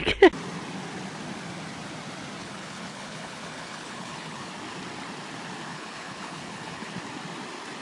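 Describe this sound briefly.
Shallow stream running over rocks and concrete stepping blocks: a steady rush of water.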